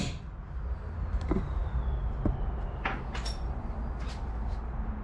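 One last hammer tap on the front suspension just after the start, then a few scattered light clicks and knocks of tools being handled, over a steady low rumble.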